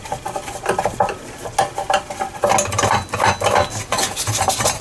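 Irregular metallic clicks, taps and scrapes of hand tools and parts as the air filter is taken off a 1970 Briggs & Stratton 2 hp engine, getting busier about halfway through.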